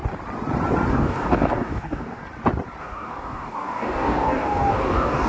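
ARCA stock cars racing on the speedway, heard from a passing road car: a high drawn-out engine note that falls slowly over a few seconds, then a new one rising near the end, over the car's own road rumble.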